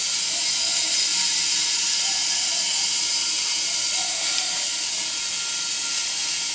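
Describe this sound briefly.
Steady high-pitched hiss with no distinct events.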